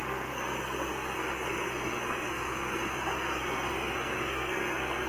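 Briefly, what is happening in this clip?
Tractor-driven threshing machine running steadily as pigeon pea (arhar) plants are fed in: the tractor's diesel engine drones under load beneath the whir and rush of the thresher's drum and fan.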